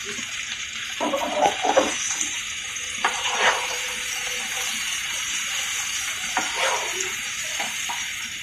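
Chopped cluster beans sizzling in oil in a nonstick pan, with a steady hiss. A spatula scrapes and knocks against the pan in short strokes now and then as the beans are stirred.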